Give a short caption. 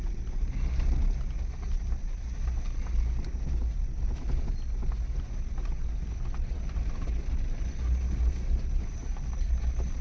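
A vehicle driving, with a loud, steady low road-and-engine rumble and some wind noise on the microphone.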